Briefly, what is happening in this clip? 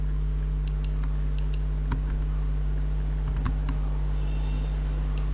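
Sparse clicking at a computer keyboard, a dozen or so light clicks, several in quick pairs, over a steady low electrical hum.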